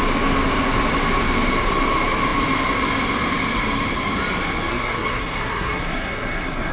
essen, main station, track 9
Am HBF Gleis 9. Ein Zug fährt heran und brenst langsam ab.
A train driving in the station and stopping slowly.
Projekt - Stadtklang//: Hörorte - topographic field recordings and social ambiences
Essen, Germany, 9 June 2011, ~22:00